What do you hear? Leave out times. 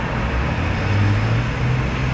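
Steady rumble of road traffic.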